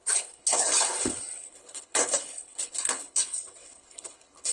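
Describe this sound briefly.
A metal ladle stirring and scraping a thick frying onion-tomato masala in an aluminium pressure cooker: irregular scrapes and clinks against the pot over a light sizzle.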